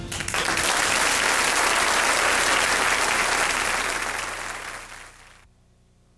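Audience applauding, rising just as a brass band's final chord dies away and fading out about five seconds in.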